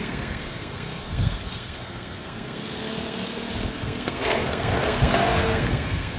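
Motorcycle running along in traffic: a steady engine drone with wind rushing over the microphone. About four and a half seconds in, a louder pitched engine note swells for a second or so and fades.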